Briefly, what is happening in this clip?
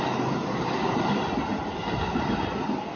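Red-and-yellow Keihan Railway electric train passing a level crossing at close range, its wheels rumbling steadily over the rails. A crossing warning bell rings above the rumble.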